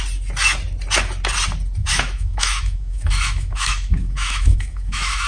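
Paintball marker barrel being screwed in by hand, its threads scraping in short strokes about three a second as it is twisted tight against the friction of its O-ring.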